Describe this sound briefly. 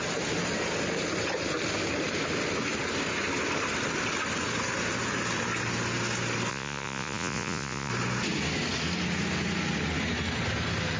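Diesel engines of heavy road-building machines, a motor grader and a backhoe loader, running close by, the engine note stepping up and down as they work.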